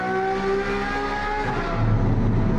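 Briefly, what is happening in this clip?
Ferrari F12's naturally aspirated F140 V12 on a chassis dynamometer, a baseline power run on the original map.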